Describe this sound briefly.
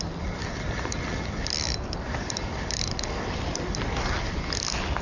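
A spinning reel is being cranked to bring in a hooked fish, its gears making a steady mechanical whirring and clicking. Several short, higher-pitched bursts of ticking come through at irregular intervals.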